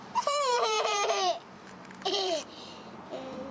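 A young girl's high-pitched laughter, a burst of quick falling pulses lasting about a second, then one short falling squeal about one and a half seconds in.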